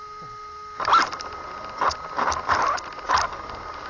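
3S brushless RC car motor (3650 size, 3300kv) whining in repeated short bursts of throttle that start about a second in, each burst rising in pitch. A rattle from the loose buttons of the clipped-on camera runs with it.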